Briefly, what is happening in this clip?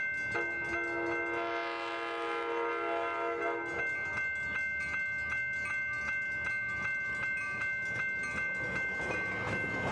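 Coaster commuter train passing a grade crossing: the diesel locomotive's horn sounds repeated blasts, long and short, while the crossing signal rings steadily.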